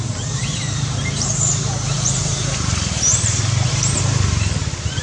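Infant long-tailed macaque squealing: four short, very high rising-and-falling cries, in two pairs, between about one and a half and four seconds in. A steady low rumble runs under them.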